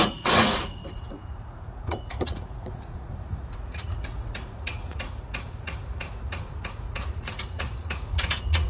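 A cordless impact driver gives two short bursts loosening a 15 mm roll-cage bolt, then a ratchet wrench clicks in quick, uneven strokes for several seconds as the bolt is backed off by hand.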